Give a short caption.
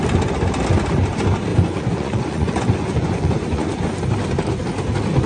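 Jaw crusher running and crushing stone: a steady rumble with constant cracking and grinding of rock.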